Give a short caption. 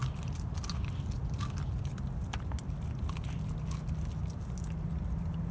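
Dog chewing raw pork ribs.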